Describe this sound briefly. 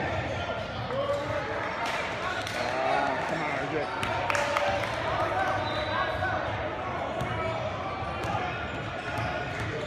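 Basketball game sounds echoing in a large gym: the ball bouncing, short high sneaker squeaks, and players and spectators talking and calling out.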